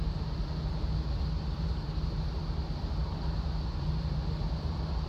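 Steady drone of a moving car heard from inside the cabin: engine hum under a continuous wash of road and wind noise, unchanging throughout.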